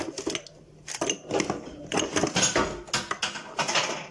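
Light, irregular clicks and clatter of kitchen containers being handled while spices are added to the chicken.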